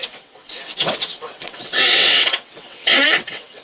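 Brief breathy vocal sounds from a person, a few short bursts, then a sharp click near the end.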